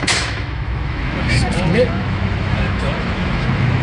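Steady low rumble of street traffic, with one sharp click shortly after the start.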